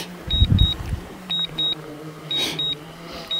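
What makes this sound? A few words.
drone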